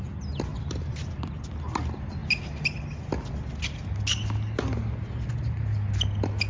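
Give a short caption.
Tennis rally on a hard court.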